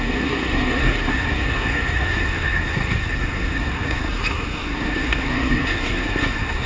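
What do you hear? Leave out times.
Suzuki DR-Z dual-sport motorcycle's single-cylinder engine running on the move over a gravel road, with wind on the microphone.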